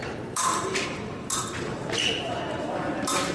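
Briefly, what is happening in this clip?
Épée blades clashing.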